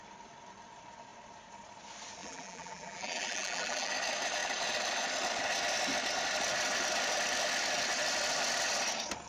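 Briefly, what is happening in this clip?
Whirlpool AWG 371 front-loading washing machine running through a rinse, its motor turning the drum with a steady whine.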